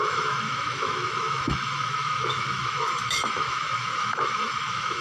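Chicken feet cooking in a wok over a portable gas stove's burner: a steady sizzling hiss with a handful of short pops and spatters.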